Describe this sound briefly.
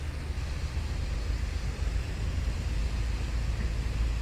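Steady low outdoor rumble.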